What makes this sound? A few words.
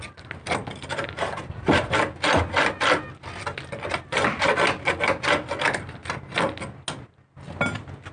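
hand tool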